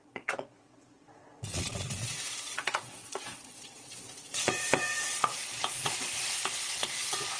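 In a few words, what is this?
knife chopping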